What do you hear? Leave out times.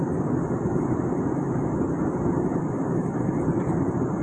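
Steady cabin noise of a passenger jet airliner on descent: the even rush of the engines and air streaming past the fuselage, heard from inside the cabin, with a thin constant hiss above it.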